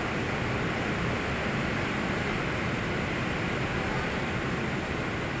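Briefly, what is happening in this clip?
Steady, even background hiss.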